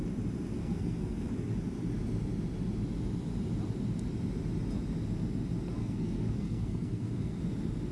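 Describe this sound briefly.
Steady cabin noise inside a Boeing 737 airliner on its landing approach: engine and airflow noise making an even low rumble that does not change.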